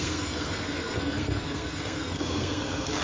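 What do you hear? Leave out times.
Liquid bubbling vigorously in a large steel kadhai over a burner, a steady rushing, bubbling noise.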